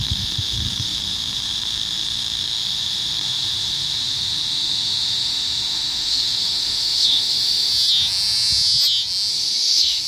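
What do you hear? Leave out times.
Scissor grinder cicada (Neotibicen winnemanna) singing a loud, high buzz.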